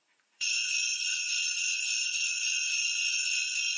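Sleigh bells jingling in a steady, even shaking rhythm, starting suddenly about half a second in after a brief silence.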